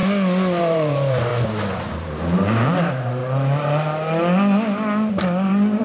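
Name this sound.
rally car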